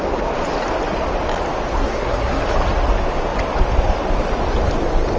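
River running fast at high flow, a steady rushing of water, with a low rumble swelling for a couple of seconds past the middle.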